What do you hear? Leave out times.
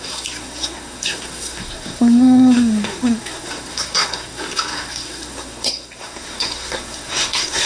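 Fork and knife clicking and scraping against a plate while fried chicken is cut.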